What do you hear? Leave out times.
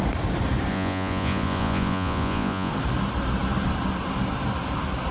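Loaded coal train running past on the rails: a steady rumble of wagon wheels with a steady low hum.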